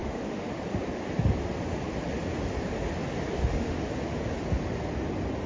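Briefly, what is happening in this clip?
Wind rushing over the microphone in a steady noisy haze, with irregular low buffeting thumps from gusts.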